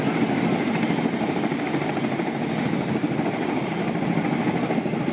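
Tandem-rotor CH-46 Sea Knight helicopter hovering close overhead: a loud, steady rotor and engine noise with a faint high whine running under it.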